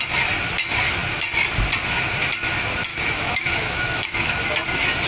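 Taka tak being cooked: a flat steel spatula clacking and scraping on a large iron tawa as chopped mutton is tossed, in irregular clacks about twice a second over a steady sizzle of frying.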